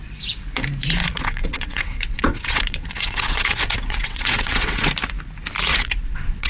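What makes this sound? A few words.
Lego bricks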